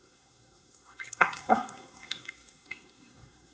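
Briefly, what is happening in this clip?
A spoon clinking and scraping in a bowl while rice porridge is eaten.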